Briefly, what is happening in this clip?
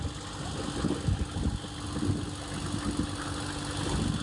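VST Mitsubishi Shakti 22 hp tractor's diesel engine running steadily while pulling a seed drill.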